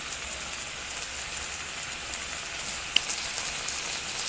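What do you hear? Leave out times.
Onions and tomatoes sizzling in hot oil in a pan while a wooden spatula stirs and scrapes them, making scattered clicks.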